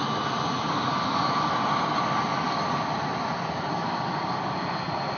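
Boeing 727-200's three Pratt & Whitney JT8D low-bypass turbofans running at taxi power: a loud, steady roar with a whine through it. It eases slightly in the second half as the jet rolls past.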